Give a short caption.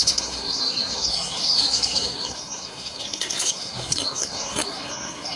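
Small songbirds chirping and twittering over a steady background hiss.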